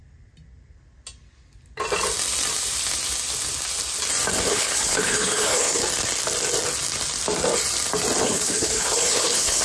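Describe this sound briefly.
Raw shrimp frying in olive oil in a hot cast-iron skillet, a steady sizzle.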